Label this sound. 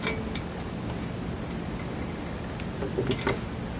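metal parts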